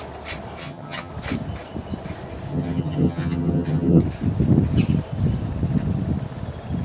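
Plastic threaded hose adapter being screwed tight onto a sump pump's plastic outlet elbow: irregular scraping and rubbing of plastic on plastic with small handling knocks, busier from about a second in.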